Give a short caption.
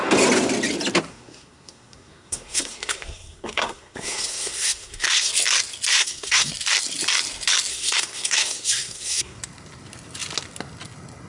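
Clatter and rustling of food packages and cooking gear being handled.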